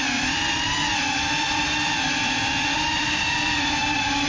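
FPV quadcopter's motors and propellers whining steadily in flight, several tones layered together, dipping a little in pitch near the start as the throttle eases.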